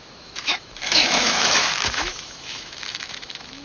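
Foley rustling of leaves and brush: a short tick, then about a second of loud rustling, then fainter crackling rustle.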